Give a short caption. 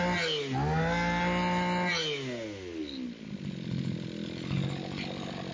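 Mitsubishi TL23 23cc two-stroke brush cutter engine being revved in quick throttle blips, held high briefly.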